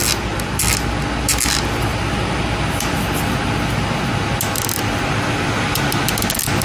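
Fine-tooth Snap-on hand ratchet being worked back and forth by hand, giving short, irregular bursts of quiet, fast fine clicking from its pawl mechanism. The mechanism is being checked for smoothness, with no hang-ups.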